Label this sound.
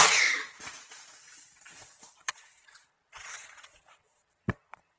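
rifle shot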